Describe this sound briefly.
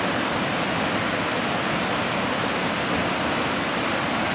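Artificial waterfalls pouring down a rock face and splashing onto a paved walkway: a steady, loud rush of falling water.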